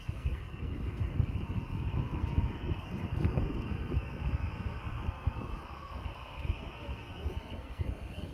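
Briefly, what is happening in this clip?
Wind buffeting the microphone, over a distant voice coming from an HF transceiver's speaker: a single-sideband voice that sounds thin and narrow, cut off above and below the normal range of speech.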